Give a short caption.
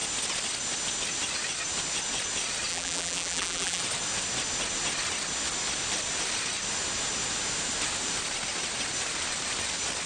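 Shapeoko XXL CNC router cutting Baltic birch plywood, its palm-router spindle running steadily with the dust-collection hose drawing off the chips. A loud, even hiss with a steady high whine over it.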